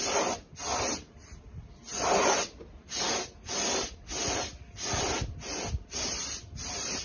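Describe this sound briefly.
A compressed-air spray gun with a gravity-feed cup hisses in short bursts, one after another, as its trigger is pulled and released to spray basecoat paint onto a motorcycle fuel tank. There are a couple of longer pauses between runs of bursts.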